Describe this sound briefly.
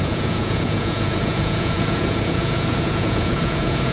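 Honda CTX700N's 670 cc parallel-twin engine pulling the motorcycle up through the gears.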